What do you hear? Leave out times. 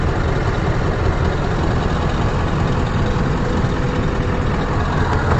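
Scania R560's V8 diesel engine idling steadily, heard from inside the truck's cab.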